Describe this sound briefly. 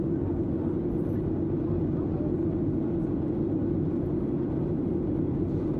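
Steady cabin noise heard inside a Boeing 737-800 in flight: the CFM56 engines and rushing airflow make an even drone with a strong low hum, unchanging throughout.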